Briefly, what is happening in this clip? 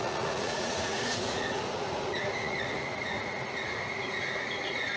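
Electric regional train running in along an underground station platform, its rumble growing as the cars come alongside.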